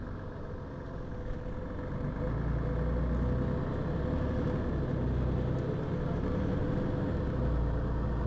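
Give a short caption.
Mercedes-Benz Citaro G C2 articulated city bus's diesel engine idling while standing at a stop, a steady low drone with a hum.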